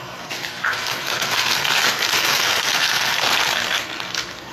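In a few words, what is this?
piping bag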